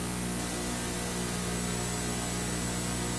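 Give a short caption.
Steady electrical mains hum with a faint hiss underneath, on an old Betamax recording of a TV broadcast while the programme sound is silent.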